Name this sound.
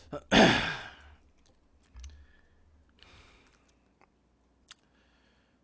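sigh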